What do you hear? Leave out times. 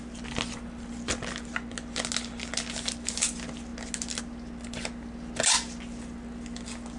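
Trading-card box packaging being opened by hand: scattered light clicks and crinkles.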